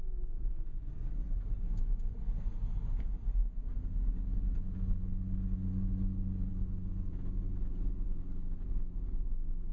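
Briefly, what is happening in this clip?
Dodge car's engine drone heard from inside the cabin while driving, over a steady low road rumble.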